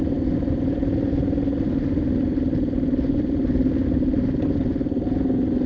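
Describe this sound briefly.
Moto Guzzi V7's transverse V-twin engine running steadily at riding speed over a low rumble of wind and road noise.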